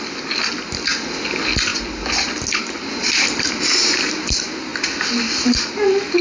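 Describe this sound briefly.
Someone eating instant noodles close to the microphone: wet chewing and slurping noises broken by sharp clicks.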